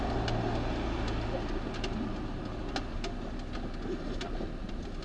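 A dove cooing, with a low hum that fades about a second in and faint ticks now and then.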